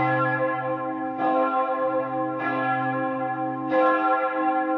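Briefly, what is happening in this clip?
Bell 1.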